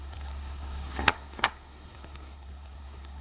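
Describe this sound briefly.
Steady low hum and hiss from an old film soundtrack.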